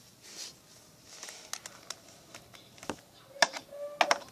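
Small plastic toy pet figure tapping against a toy dollhouse and its doorway: a few scattered sharp clicks, closer together and loudest in the second half.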